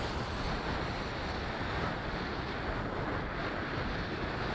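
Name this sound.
wind noise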